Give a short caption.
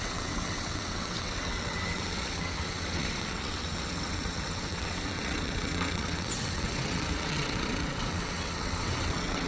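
Semi-truck tractor's diesel engine running steadily at low speed while manoeuvring a 40-foot container trailer.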